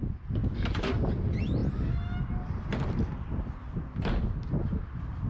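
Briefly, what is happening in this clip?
Wind on the microphone, with knocks and clicks from a caravan door and footsteps while walking.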